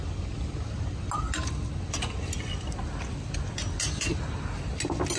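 Scattered light clicks and clinks of cutlery and dishes being handled at a dining table, two sharper clinks about one and a half seconds in and a quick run of small clicks near the end.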